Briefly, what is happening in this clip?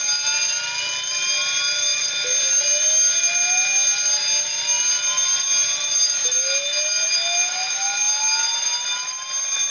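Fire alarm sounders going off just after a manual call point is pushed.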